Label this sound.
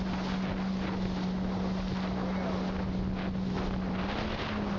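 jet ski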